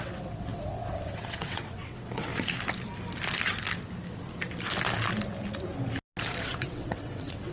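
Hands squishing and kneading boiled soya chunks in a wet batter of egg, gram flour and spices in a steel bowl: uneven squelching with a few sharp clicks, and a brief dropout about five and a half seconds in.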